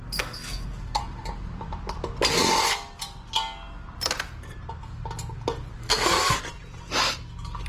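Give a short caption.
Cordless drill-driver running in a dozen or so short bursts, backing screws out of a ceiling fan's metal housing, with small metal clinks of screws and parts between the bursts.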